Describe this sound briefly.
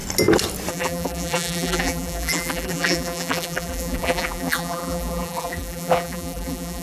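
Close-miked chewing of a shawarma wrap, with wet mouth clicks and soft crunches at an uneven pace.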